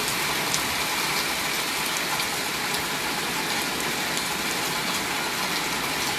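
Hard rain falling steadily, a constant hiss with scattered faint drop ticks.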